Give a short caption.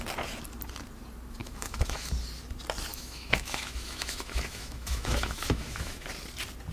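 Sheets of paper being handled close to the microphone.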